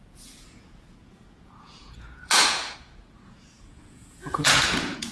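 Two sharp toy-pistol shot cracks about two seconds apart, a staged shooting; the second is followed by a few smaller knocks.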